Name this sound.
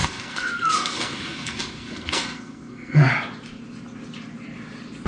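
roasting pan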